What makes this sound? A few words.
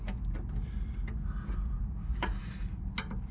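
spanner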